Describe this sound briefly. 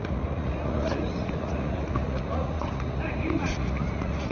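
Tennis balls struck by rackets on an outdoor court.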